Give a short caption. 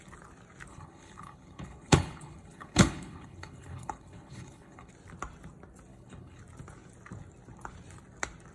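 A spatula stirring thick pancake batter in a glass bowl, working in flour: wet squelching and scraping with scattered sharp taps against the glass.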